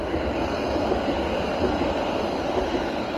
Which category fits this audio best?
Soundscapes > Urban